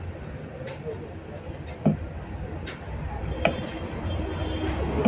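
A handful of light clicks and taps from a soldering iron and fingers working at a circuit board while resistors are soldered in. Under them is a low background hum that grows louder toward the end.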